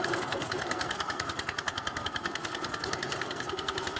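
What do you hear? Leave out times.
Walk-behind two-wheel tractor's single-cylinder diesel engine running steadily under load, with a rapid knocking beat, as its rotary tiller churns wet paddy soil.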